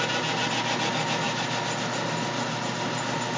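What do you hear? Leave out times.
12-inch Atlas/Craftsman metal lathe started up at high spindle speed, its motor and belt drive running with a steady whine while the tool takes a light truing cut on the part mounted on the spindle nose.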